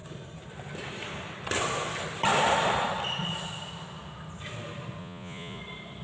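A badminton racket strikes a shuttlecock once, a sharp hit about two seconds in that rings on in the hall's echo.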